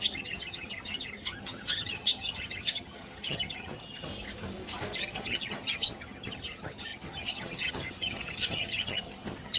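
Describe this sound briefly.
Small birds chirping in quick, repeated bursts, over a steady low hum.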